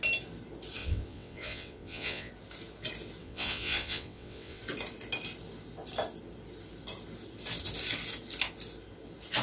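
Dried bay leaves rustling and tapping as they are picked from a plate and dropped one by one into empty glass jars, heard as faint, scattered light clicks.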